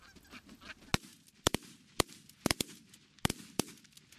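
A volley of shotgun blasts from several waterfowl hunters firing at ducks over the decoys: about nine sharp shots in under three seconds, starting about a second in, some overlapping almost at once.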